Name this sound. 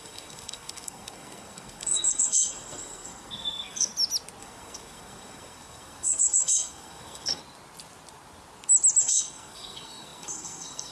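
songbird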